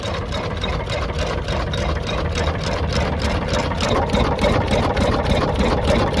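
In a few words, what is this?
car engine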